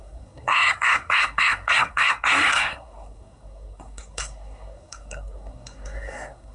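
A rapid string of seven short, loud bursts, about three a second, whose source can't be made out. After them, about four seconds in, come a few light clinks of a metal spoon against a glass soup bowl as soup is ladled out.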